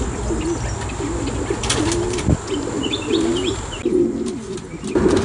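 Racing pigeons cooing in the loft, low rolling coos repeating one after another, with a few faint higher bird chirps and a brief knock near the middle.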